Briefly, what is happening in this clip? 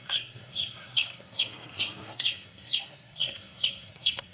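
Chicks peeping over and over.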